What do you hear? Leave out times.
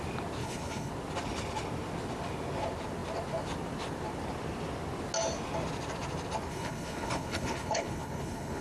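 Small steel revolver parts clicking and tapping against a steel workbench as they are handled and rubbed with steel wool.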